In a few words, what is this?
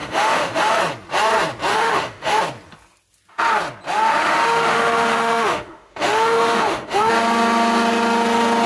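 immersion blender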